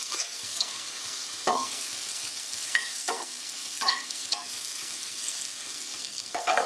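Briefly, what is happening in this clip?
Jackfruit seeds and spices frying in hot oil in a wok, sizzling steadily, while a metal spatula scrapes and clinks against the pan as they are stirred.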